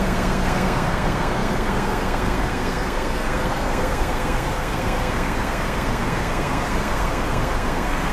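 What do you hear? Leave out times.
Road noise from a car driving in city expressway traffic: a steady tyre and engine rumble with passing vehicles.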